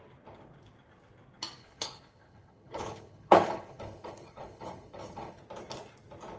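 Steel spoon clinking and scraping against a steel pot and a steel bowl as boiled papaya pieces are scooped out of sugar syrup and dropped into the bowl, the loudest clank about three and a half seconds in.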